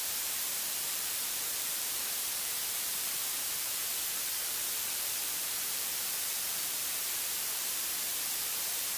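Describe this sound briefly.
Loud, steady hiss of static like white noise, brightest in the high frequencies: a fault in the recording rather than a sound from the ring.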